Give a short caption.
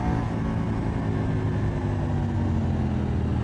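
KTM 890 Duke R's parallel-twin engine running under way on a motorcycle ride, its note slowly falling and rising a couple of times as the throttle changes, over steady wind rush.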